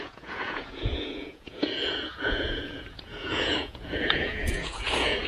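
A man's breathing close to the microphone: rough, audible breaths coming about once a second.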